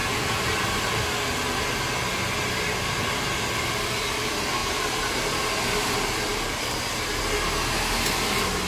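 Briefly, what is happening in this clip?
Hair dryer blowing steadily, a continuous rushing of air.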